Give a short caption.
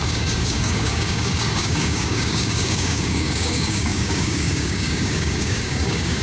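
Freight cars of a Union Pacific manifest train (autoracks, covered hoppers and tank cars) rolling past in a steady rumble, with wheels clicking rhythmically over the rails.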